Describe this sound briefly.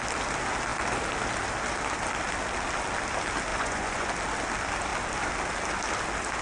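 Steady, even hiss with scattered faint crackles, holding at one level throughout.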